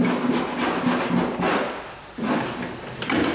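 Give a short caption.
Jaguar E-Type's XK straight-six being turned over by hand with its spark plugs out: a busy run of metallic clicks and rattling, in three spells with short pauses between them.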